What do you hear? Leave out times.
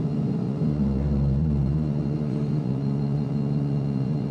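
NefAZ-5299 city bus heard from inside the cabin while it stands, its engine idling with a steady hum.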